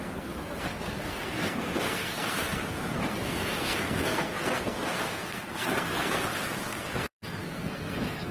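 Wind buffeting the microphone over the wash of sea water, rising and falling in irregular gusts. The sound drops out completely for an instant about three-quarters of the way in.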